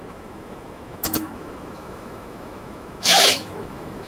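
Two quick mouse clicks about a second in, then near the end one short, loud burst of breath noise from a person, like a sneeze.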